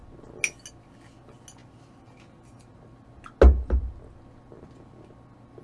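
Tableware knocking and clinking on a table: a light clink about half a second in and a heavier knock, followed by a second smaller one, near the middle.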